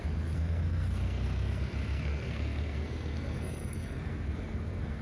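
Diesel engine of a Hitachi EX130 amphibious excavator running with a steady low drone.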